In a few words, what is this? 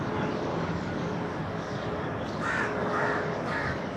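crow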